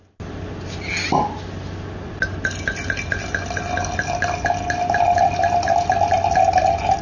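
Red wine being poured into a wine glass: a steady run of glugging ticks about five a second, with the pouring growing louder in the second half. A single sharp clink comes about a second in.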